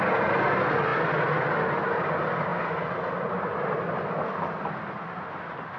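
A train of freight wagons rolling past, a steady rumble of wheels on rails that slowly fades, with a few sharp clicks near the end.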